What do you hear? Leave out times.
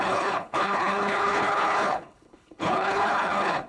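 Hand-held immersion blender motor whirring steadily as it purées chunky pumpkin soup in a cast-iron pot, stopping for a moment several times and starting again.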